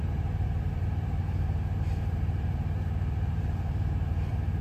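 Idling diesel engine of a semi truck, heard inside the cab: a steady low rumble with an even pulse.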